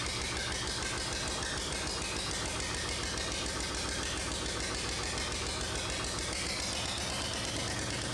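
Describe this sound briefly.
GM Detroit Diesel 1-71 single-cylinder two-stroke diesel engine running steadily with rapid, even firing pulses.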